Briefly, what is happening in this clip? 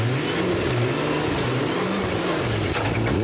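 Rally cars driven hard, engines revving with pitch climbing and dropping through gear changes and lifts.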